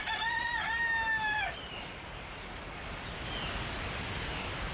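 A rooster crows once, a call about a second and a half long that drops in pitch at the end, followed by faint outdoor background with a few soft bird chirps.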